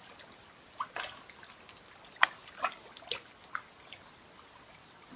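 A handful of faint, short splashes and drips: a small hooked grayling thrashing at the water surface as it is drawn in on a float rod.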